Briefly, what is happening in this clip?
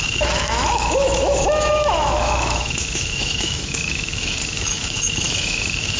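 Night-time cricket chirping.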